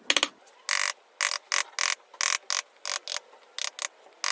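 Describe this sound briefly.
Wood chisel cutting bowtie-shaped recesses for butterfly inlays into a softwood tabletop.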